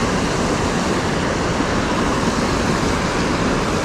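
Steady rush of a small creek tumbling over rocks into a pool.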